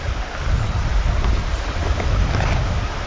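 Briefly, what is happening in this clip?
Valley stream running steadily, with faint rustles and clicks of a canvas tote and a mesh bag being handled.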